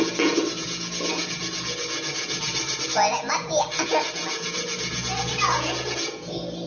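A hand rubbing and scrubbing over a rubber tyre: a steady scraping rub, broken briefly near the middle.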